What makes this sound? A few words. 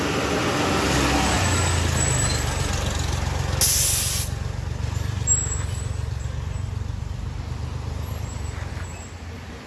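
dump truck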